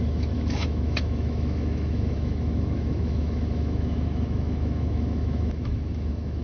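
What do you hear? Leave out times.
Citroën Jumper camper van's diesel engine idling steadily, heard from inside the cab.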